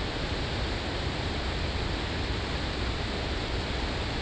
石岡水壩, Shigang Dist., Taichung City - barrage dam
a concrete gravity barrage dam, Binaural recordings, Sony PCM D100+ Soundman OKM II